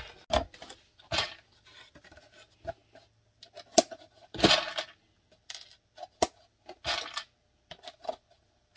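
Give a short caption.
Eyelets being handled and set into a Kydex holster with an eyelet press and die set.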